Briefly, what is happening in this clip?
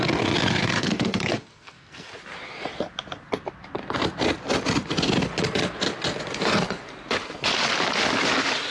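Utility knife slicing through duct tape and cardboard on a parcel, with scraping and tearing in uneven bursts.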